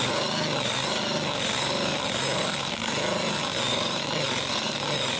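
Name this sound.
drill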